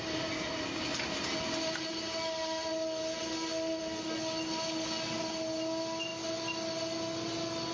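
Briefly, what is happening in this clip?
Amtrak passenger train pulling in along the platform.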